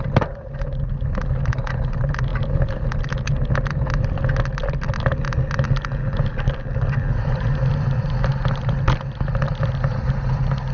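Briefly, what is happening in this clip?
Mountain bike riding fast down a loose slate and gravel trail: a steady low rumble of tyres and wind on the microphone, with many small clatters and knocks as the bike rattles over the stones.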